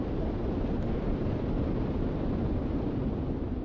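Steady rumbling noise, heaviest in the low end, that starts suddenly at the very beginning and holds even throughout.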